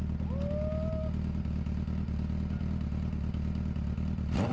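Motorcycle engine idling steadily, with one short throttle blip about four and a half seconds in that falls back to idle.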